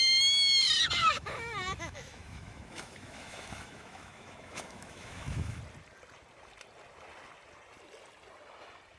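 A person's long, high-pitched yell, held level and then falling and wavering, as a man dives face-first into shallow seawater with a big splash. After that come quieter splashing and sloshing water, with a heavier splash about five seconds in.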